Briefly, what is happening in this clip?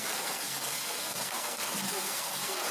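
Indistinct crowd chatter over a steady hiss, with a few sharp knocks as a polar bear pushes a hollow plastic barrel about on concrete.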